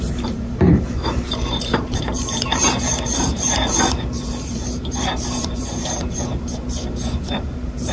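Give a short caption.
Alps K-series fader carriage slid back and forth along its steel rails to work in a fresh drop of silicone oil, giving a faint sliding, rubbing sound.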